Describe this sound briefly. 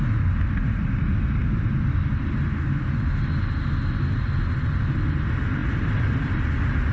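Honda CT125 Trail motorcycle at a steady cruise: its single-cylinder engine running under heavy, unbroken wind rumble on the on-bike microphone.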